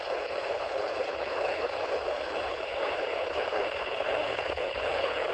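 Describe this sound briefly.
Steady static hiss from a Midland NOAA weather radio's small speaker, with no station coming through on the weather channel it is tuned to.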